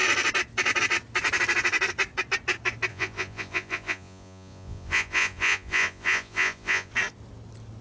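Mallard duck call blown in runs of loud quacks: a long fast series that tapers off into slowing notes, then after a short pause about eight evenly spaced quacks.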